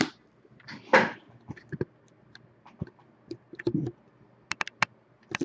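Hockey trading cards being handled and flipped through by hand: cards slide and flick against each other in short swishes and irregular sharp clicks, with a quick run of clicks near the end.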